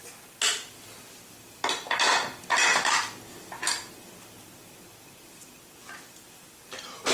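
Sharp metallic clinks and clacks in irregular bursts as shotgun parts and cleaning gear are handled during reassembly, the loudest one near the end.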